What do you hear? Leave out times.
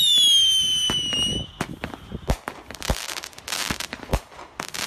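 Fireworks going off.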